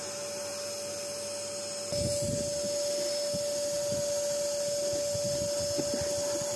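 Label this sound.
vacuum cleaner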